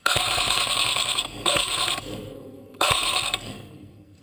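Airsoft rifle firing in full-auto: three bursts of rapid shots, a long one of about a second followed by two short ones.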